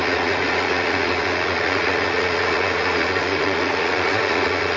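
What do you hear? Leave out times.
Colchester Triumph 2000 lathe turning a long, slender shaft under a heavier cut: a steady motor and spindle hum with the tool cutting and a vibration running through the work. The sign of chatter, as the unsupported shaft flexes while metal comes off.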